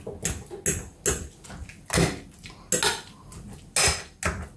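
Metal fork clinking and scraping against a ceramic plate while mashing roasted aubergine: about eight irregular sharp clinks, the loudest near the middle and toward the end.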